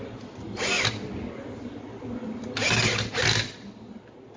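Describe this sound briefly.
Makita FS2700 drywall screwdriver, fitted with a new switch and carbon brushes, run in a series of short trigger bursts. Each time the motor spins up with a whine and winds straight back down.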